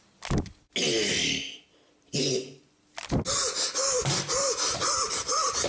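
A person's voice making short gasps and cries, then a steady run of rhythmic grunts, a little over two a second.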